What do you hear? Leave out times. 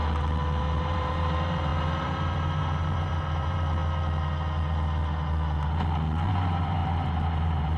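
Suzuki Bandit 1200's inline-four engine under way, heard from the bike itself over a heavy low rumble.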